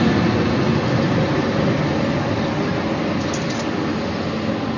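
Intercity passenger train running away along the track, its rumble fading steadily as it pulls off into the distance. A few faint high ticks come about three and a half seconds in.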